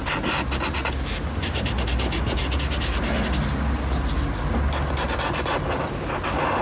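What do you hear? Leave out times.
Paper tortillon (blending stump) rubbing graphite shading into a paper tile: a faint, scratchy rubbing in quick, repeated strokes.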